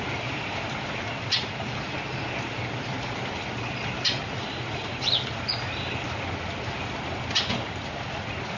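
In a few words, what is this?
bird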